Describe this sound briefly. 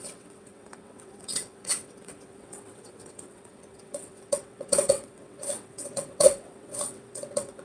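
Hunter Discovery ceiling fan running with a faint steady motor hum.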